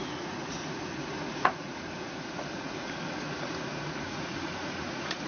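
Firecrackers going off: one sharp bang a little under one and a half seconds in and a few fainter pops later, over a steady hiss.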